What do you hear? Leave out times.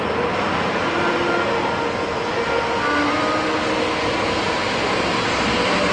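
Daegu Metro Line 3 3000-series straddle-type monorail train running past on its rubber-tyred wheels along the concrete guideway as it arrives at the station.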